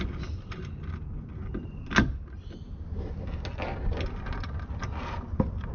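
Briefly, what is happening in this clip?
Handling noise from a recovery-board mounting bracket being fitted to a roof rack.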